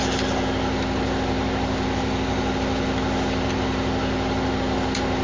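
Steady hum of a running 486 desktop computer with its case open, with one sharp click about five seconds in.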